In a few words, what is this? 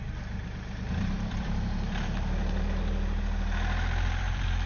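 tractor engine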